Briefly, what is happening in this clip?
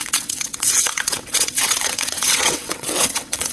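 Foil wrapper of a 2021 Panini Prizm Draft Picks football card pack crinkling and tearing as it is handled and opened.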